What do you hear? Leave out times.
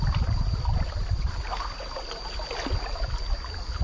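Shallow stream water flowing and splashing as someone wades through it and rummages with a hand under the surface, with repeated low sloshes and thumps. A steady high-pitched tone sounds throughout.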